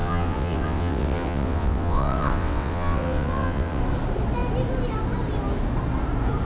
J. Ortiz de Domínguez, Centro, León, Gto., Mexico - Fuente de los Leones.
Fountain of the Lions.
It wasn't working this time.
I made this recording on july 25th, 2022, at 2:05 p.m.
I used a Tascam DR-05X with its built-in microphones and a Tascam WS-11 windshield.
Original Recording:
Type: Stereo
No estaba funcionando esta vez.
Esta grabación la hice el 25 de julio 2022 a las 14:05 horas.